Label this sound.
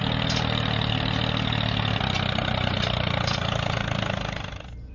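tractor engine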